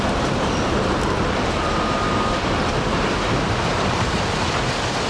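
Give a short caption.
Scrap-metal shredder plant running.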